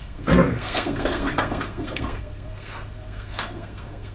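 Clunks and rattles of metal bicycle parts being handled in a workshop: a loud clunk about half a second in, a scatter of lighter knocks and rattles after it, and a single click later, over a low steady hum.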